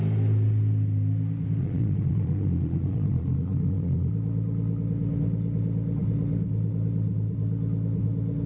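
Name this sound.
car engine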